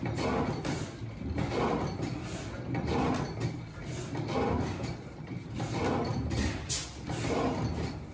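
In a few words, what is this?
stationary engine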